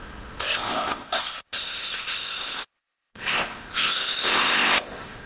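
Power drill running in several short bursts on a wooden stud wall frame, its whine rising each time it spins up; the longest and loudest burst comes about two thirds of the way in. The bursts break off suddenly.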